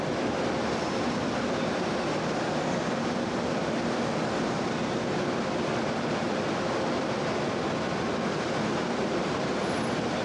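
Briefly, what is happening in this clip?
Diesel locomotive idling: a loud, steady rumble with a low, even hum under it.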